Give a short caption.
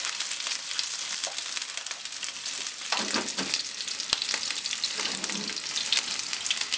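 Potato-starch-coated chicken pieces sizzling and crackling in hot oil in a nonstick frying pan, with a few brief bumps and shuffles as the pieces are moved around the pan.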